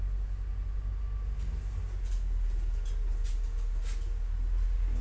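MAZ-105 city bus heard from inside the passenger cabin as it runs: a steady low engine and drivetrain rumble, with a few sharp clicks and rattles from the interior fittings.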